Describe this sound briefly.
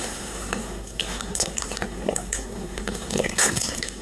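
Close-miked wet mouth sounds of a finger being licked and sucked clean of coconut yoghurt: scattered lip smacks and clicks.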